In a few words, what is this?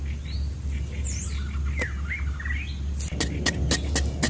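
digging bar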